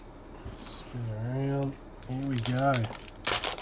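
A man's voice making wordless sounds, then the crackle of a foil trading-card pack wrapper being torn open, with one sharp tear near the end as the loudest sound.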